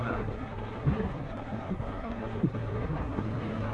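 Steady low rumble inside a truck crawling in four-wheel-drive low gear through a rainstorm, with rain on the body and a few short knocks from the rough, flooded trail.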